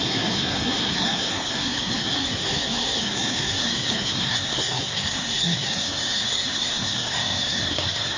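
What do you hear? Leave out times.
Steady, high-pitched insect chorus.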